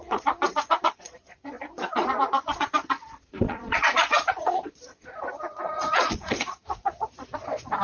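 Flock of domestic hens clucking in repeated short runs of calls, with one louder call about three and a half seconds in.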